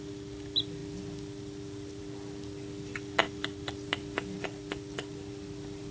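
A hatching chick in its pipped egg: one short high peep about half a second in, then a quick run of about nine sharp clicks over two seconds as it pecks at the shell, over a steady low hum.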